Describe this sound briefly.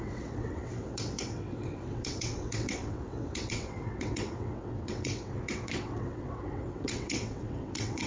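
Repeated sharp clicks, many in quick pairs, from hard plastic parts being handled and fitted together, over a faint steady low hum.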